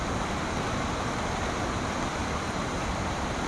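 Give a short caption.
Steady rain and wind through trees, an even hiss.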